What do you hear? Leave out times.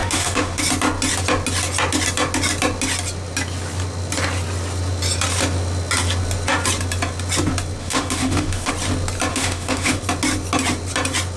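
Two metal spatulas scraping, tapping and chopping on a stainless-steel cold plate, working a still-liquid cream base with crushed cookies as it begins to freeze. Quick irregular clicks and scrapes over a steady low hum.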